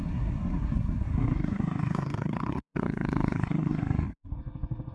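Motorcycle engine running under throttle, with rush of wind on the helmet camera; the exhaust note grows louder and throbs evenly from about a second in. The sound cuts out completely for a moment twice, near the middle and again later, and is lower and softer after the second cut.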